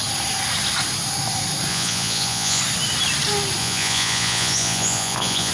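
Steady outdoor ambience: a constant high insect drone over a background hiss, with a few faint short chirps and light clicks scattered through.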